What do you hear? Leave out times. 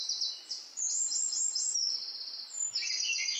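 Songbirds singing: quick, high-pitched trilled phrases in short bursts.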